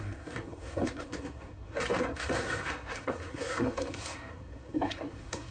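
Paper leaflets and a cardboard box being handled: rustling and rubbing with a few sharp knocks, busiest from about one and a half to four seconds in and again around four and a half seconds in.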